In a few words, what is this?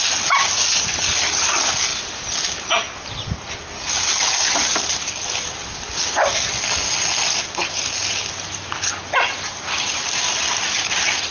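dog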